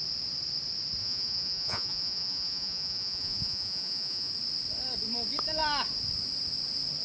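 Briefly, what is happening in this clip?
A steady, high-pitched drone of forest insects.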